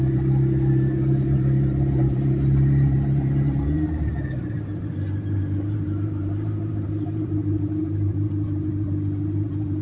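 Turbocharged Subaru EJ flat-four engine heard from inside the cabin while driving, a steady drone. About halfway through its pitch drops as the revs fall, and it carries on steadily at the lower note.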